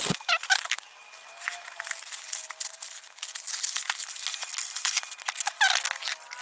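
Plastic parcel mailer being torn open by hand: a loud rip right at the start, then faint crinkling and rustling of the plastic as it is pulled off a cardboard box.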